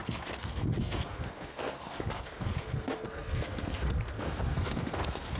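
A paint horse moving in snow close to the microphone: irregular soft thuds and crunches of its hooves.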